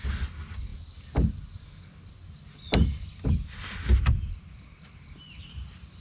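Dull wooden thuds and knocks as a timber stud wall frame is shifted and bumped into place on a wooden floor deck: a handful of separate knocks, the loudest cluster about three to four and a half seconds in.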